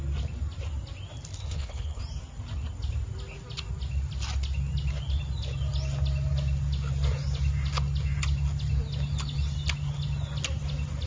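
Close-up chewing and scattered mouth clicks of a person eating raw beef wrapped in leafy greens, over a steady low hum.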